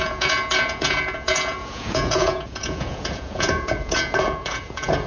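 Steel parts of a clay-target trap frame knocking together as the pivots are fitted to the T-bar: about ten irregular metallic clanks, each leaving a short ringing tone.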